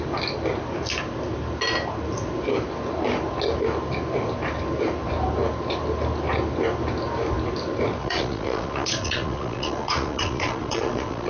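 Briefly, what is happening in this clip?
Close-miked chewing of walnuts and almonds: irregular sharp crunches and clicks as the nuts break between the teeth.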